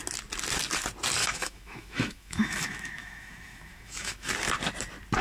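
Plastic packaging bags from a diamond painting kit crinkling and rustling in the hands, in short irregular bursts with brief lulls.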